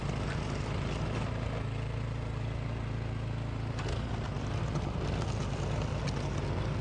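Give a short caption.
Troy-Bilt Storm 2410 two-stage snowblower with a PowerMore engine running steadily under load, its auger and impeller churning powdery snow and throwing it out the chute.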